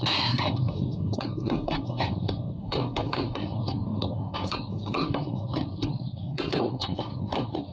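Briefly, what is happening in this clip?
A steel tire lever prying a scooter tire off its rim: a string of irregular metallic clicks, knocks and short scrapes as the lever works against the rim and the tire bead.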